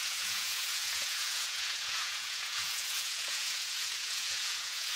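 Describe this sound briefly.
Orzo, minced meat and vegetables sizzling in a hot pan while a wooden spatula stirs them through, a steady hiss with small clicks.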